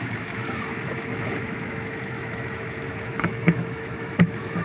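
Toyota 2UZ-FE 4.7-litre V8 idling steadily and quietly, with no bearing or pump noise, after its water pump, timing belt and timing belt bearing were replaced. A few short, sharp clicks come over it in the second half.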